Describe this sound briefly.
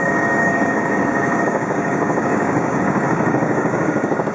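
Helicopter rotor and engine heard from inside the cabin as it comes down and lands on grass: loud, steady running noise with a high, steady whine through it.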